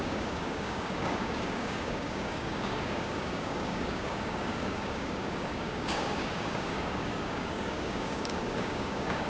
main hall ambience. a line of passengers waiting for their check-in. muttered conversations. a guy cleaning the tops of the check-in stalls, throwing around roof panels.